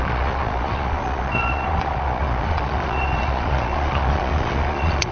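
Class 205 diesel-electric multiple unit approaching slowly, its English Electric four-cylinder diesel engine running with a deep, pulsing low rumble that grows gradually louder as it nears.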